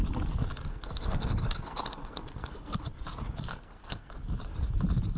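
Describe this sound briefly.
Mountain bike clattering and rattling at speed over a rough, wet dirt trail, with constant sharp knocks from the wheels and frame over a heavy rumble of wind on the camera microphone.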